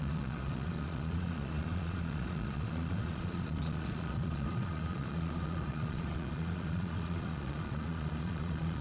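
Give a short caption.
Inside a moving Solaris Trolino 12 trolleybus: the steady rumble of the ride, with the electric drive's faint whine slowly shifting in pitch as speed changes.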